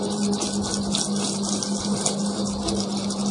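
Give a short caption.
Green chillies, fried gram, garlic and tamarind frying in a little oil in a kadai: a steady sizzle, with a metal spoon scraping and tapping against the pan now and then. A low steady hum runs under it.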